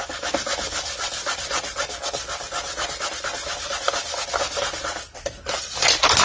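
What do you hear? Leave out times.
Fingers rubbing a sheet of newspaper against cardstock in faint, quick, even strokes to transfer the print.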